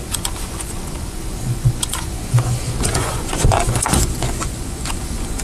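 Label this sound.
computer keyboard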